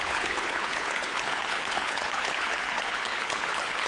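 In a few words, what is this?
audience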